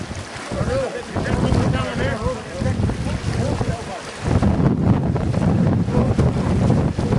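Wind buffeting the microphone over open sea: a loud, uneven low rumble that sets in suddenly about halfway through and stays to the end, after a few seconds of voices calling.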